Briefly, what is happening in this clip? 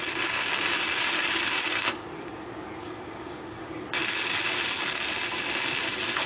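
Stick electrode arc welding on steel angle.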